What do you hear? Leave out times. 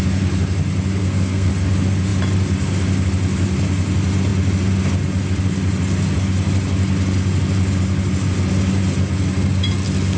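A steady, loud, low machine hum that runs on without a break.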